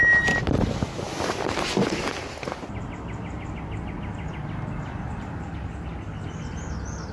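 A steady beep lasting under a second and several sharp knocks, then quiet outdoor ambience of evenly repeating insect-like chirps with a few bird calls near the end.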